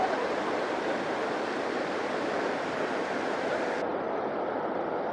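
Steady rush of river water pouring over a low weir and tumbling among rocks.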